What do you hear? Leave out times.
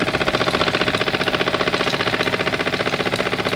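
Mamod SE1A toy steam engine running fast.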